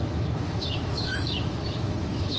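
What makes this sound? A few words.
bird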